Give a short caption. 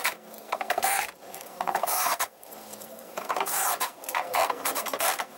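Irregular sharp clicks and clatters of hands handling the hard plastic bottom case of a Yamaha MOXF8 keyboard as it is lined up for screwing back together.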